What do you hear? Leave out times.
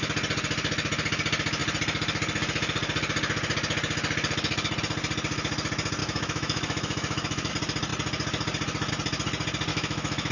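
Engine of a bangka, a Filipino outrigger motorboat, running steadily under way: a constant low drone that holds the same pitch and level throughout.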